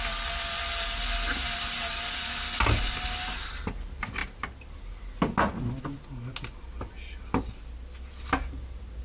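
A small power tool runs for about four and a half seconds with a steady whine and hiss, and a sharp click comes just before it stops. After it stops there are a few light clicks and knocks of tools and parts being handled.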